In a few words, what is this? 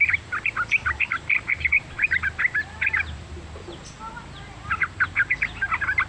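bulbul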